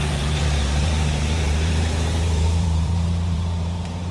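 A road vehicle's engine running steadily, a low hum with the higher hiss easing off about three seconds in.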